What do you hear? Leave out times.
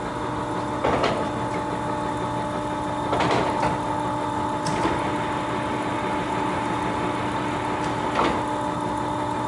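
Poreba TPK-80/3M heavy engine lathe running, its 32-inch four-jaw chuck turning.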